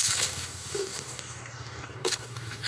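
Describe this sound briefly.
Liquid scooped with a plastic scoop from a bucket and poured into a plastic barrel of fermenting fish mash.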